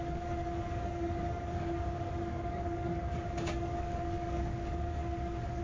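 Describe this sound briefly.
A locomotive running light at steady speed, heard from inside its cab.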